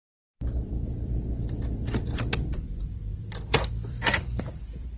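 Sharp plastic-and-metal clicks from the Audi A4 B8's key fob being worked and pulled out of its dashboard ignition slot. A handful of separate clicks sit over a steady low rumble, and the loudest come a little past the middle.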